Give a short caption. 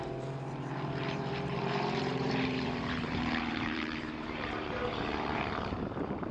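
Two Van's RV-7 light aircraft flying formation aerobatics, their piston engines and propellers droning continuously, the pitch slowly rising and falling as they loop, climb and dive.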